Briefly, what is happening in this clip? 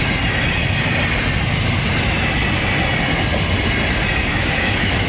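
TasRail DQ class diesel-electric locomotives approaching with a steady low engine drone, sounding a multi-tone horn for the level crossing.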